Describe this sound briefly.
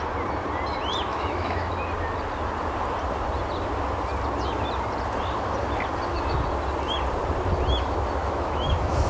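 Mute swan cygnets peeping.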